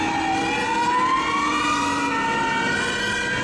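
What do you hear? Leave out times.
Emergency sirens on a responding St John Ambulance Mercedes-Benz Sprinter and British Transport Police Ford S-MAX.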